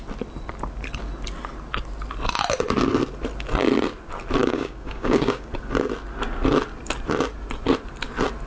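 Crunching and chewing of crispy dried red jujubes (Chinese dates), close to the microphone: many sharp crunches in quick succession that settle into a steady chewing rhythm from about three and a half seconds in.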